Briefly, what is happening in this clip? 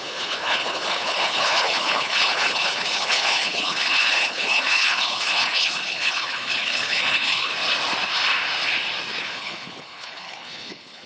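Bombardier CRJ-200's two rear-mounted General Electric CF34 turbofans during the landing rollout: a steady jet rush with a whine that slides slowly down in pitch.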